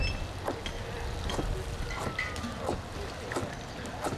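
Green bell peppers being torn apart by hand: irregular crisp snaps and crackles, one to two a second.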